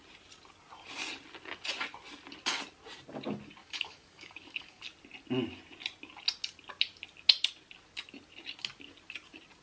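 Close-miked eating sounds of a man working on a sauce-coated corn on the cob: bites, chewing and a stream of quick wet lip smacks and finger-licking.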